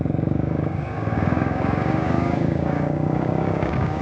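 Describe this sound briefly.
Yamaha R15 V3's single-cylinder engine running under way, with heavy wind rush on the microphone.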